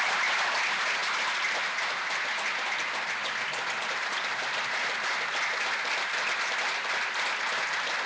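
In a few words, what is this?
audience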